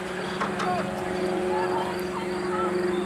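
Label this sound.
insect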